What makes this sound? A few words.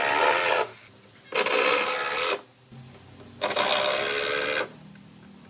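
power drill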